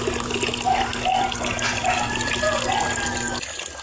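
Running water splashing into a pool, a steady rush that fades out near the end.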